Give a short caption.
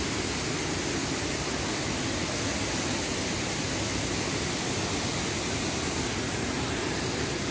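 Water pouring over the spillway of a full, overflowing dam: a loud, steady rush with no breaks.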